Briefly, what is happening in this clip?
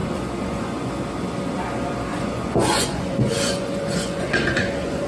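Clinks and knocks of a butcher's cleaver and metal utensils.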